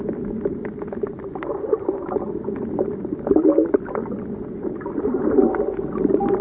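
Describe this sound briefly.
Shallow seawater lapping and trickling at the surface, fading in from silence.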